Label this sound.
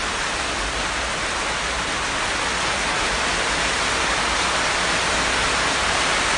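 ambient noise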